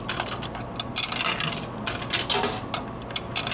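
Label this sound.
coins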